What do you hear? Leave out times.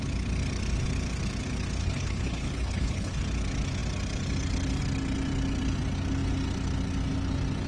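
Heavy equipment diesel engine running steadily.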